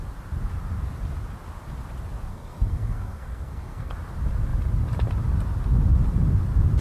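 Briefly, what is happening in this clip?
Wind buffeting the camera microphone, a low rumble that swells and fades, with three short sharp clicks spread through it.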